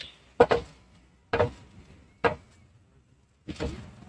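Metal ladle knocking sharply against a metal tray of batter three times, about a second apart, as batter is ladled over a spiral-cut potato on a skewer.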